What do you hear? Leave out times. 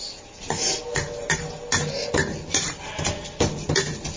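Wire potato masher mashing cauliflower in a stainless steel bowl.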